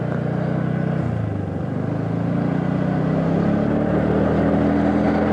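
Small motorbike engine accelerating from walking pace, its note rising steadily and growing louder as the bike picks up speed.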